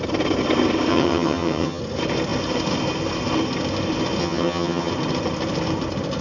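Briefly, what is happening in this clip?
Homemade Gingery metal lathe running on its belt drive while the cutting tool turns a cast aluminium pulley blank: a steady machine running sound mixed with the noise of the cut.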